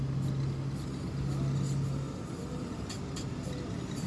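Vehicle cabin noise while driving along a highway: steady engine hum and road noise, with a low drone that drops away about halfway through and a few light clicks.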